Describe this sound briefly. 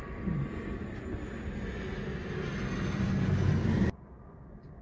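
A De Havilland Canada Dash 8-400 turboprop airliner passes low overhead on approach with its gear down. Its propeller and engine drone builds steadily to a peak.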